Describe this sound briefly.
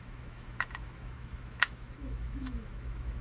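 Light, irregular clicks and taps of small metal reel parts and hand tools as a spinning reel is worked on by hand, over a steady low hum.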